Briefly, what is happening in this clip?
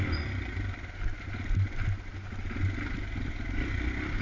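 Dirt bike engine running as it is ridden, revving up and down with a few rising surges, with rattles and knocks from the bike over rough ground.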